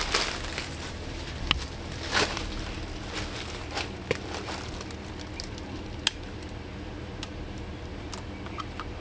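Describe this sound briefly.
Handling noise as a trail camera is fastened to a tree trunk.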